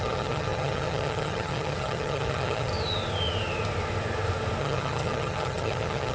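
Steady hum and hiss of a pot of green mussels steaming on the stove. A faint falling whistle sounds about two and a half seconds in.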